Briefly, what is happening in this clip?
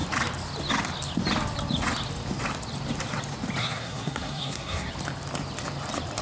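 Hoofbeats of a ridden horse cantering on a sand arena, a run of soft, uneven thuds.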